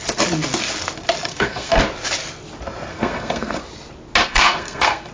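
Trading card packs and a card box being handled on a table: rustling with several sharp knocks and clinks, the loudest about one and a half seconds in and near the end.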